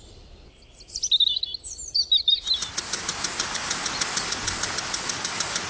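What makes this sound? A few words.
lawn sprinkler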